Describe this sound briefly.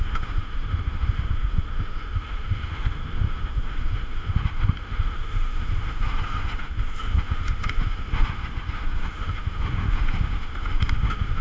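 Mountain bike ridden over a rough dirt trail: wind on the microphone and the rumble and rattle of the bike over bumps.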